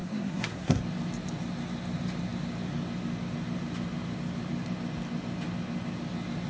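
A steady low hum throughout, with one sharp plastic click about a second in as a clear two-piece keycap is pulled out and apart by hand.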